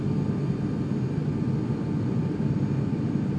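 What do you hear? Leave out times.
Turboprop airliner's engine and propeller heard from inside the cabin while climbing out after takeoff: a loud, steady low drone with a constant thin whine above it.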